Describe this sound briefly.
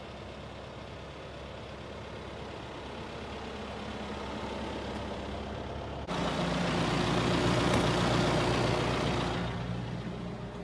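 John Deere 5125R tractor's diesel engine idling steadily.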